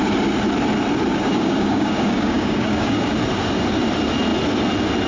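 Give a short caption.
Boeing 777-200F freighter's jet engines running at taxi power, a steady loud noise with a faint high whine.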